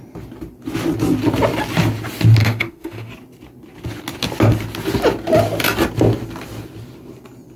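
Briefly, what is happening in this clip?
Cardboard shoebox being handled: irregular scrapes, knocks and rustles as it is turned over against a wooden tabletop, in three busier spells.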